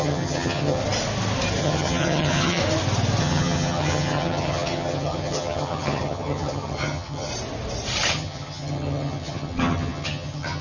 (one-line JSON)
{"title": "Bénin, Cotonou - Bénin-Cotonou-Zemsinthestreet", "date": "2018-12-06 11:54:00", "description": "We hope there will be many more!", "latitude": "6.36", "longitude": "2.40", "altitude": "8", "timezone": "Africa/Porto-Novo"}